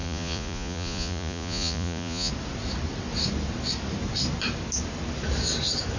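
Small carving knife paring thin cuts from a wooden spoon by hand: a run of short, faint scraping strokes, about two a second, a few of them sharper near the middle.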